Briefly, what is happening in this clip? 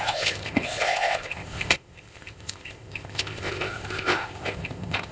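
Renault Master van's diesel engine idling, heard inside the cab.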